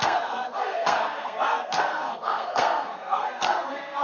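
A crowd of mourners beating their chests in unison in matam, five sharp slaps landing together at just over one a second, with many men's voices calling out between the strikes.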